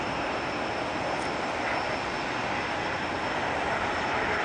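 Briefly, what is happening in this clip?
Boeing 747-400 jet engines whining on final approach, with steady high tones.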